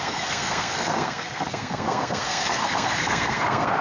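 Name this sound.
wind and waves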